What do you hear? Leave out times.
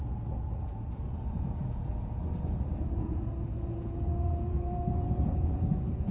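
Passenger train heard from inside the carriage: the steady low rumble of wheels and running gear on the track.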